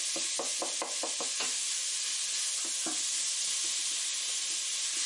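Sliced onions and leek sizzling in olive oil in a stainless steel pot, stirred with a wooden spatula. A quick run of scrapes and knocks against the pot in the first couple of seconds and another around the middle, over a steady sizzle.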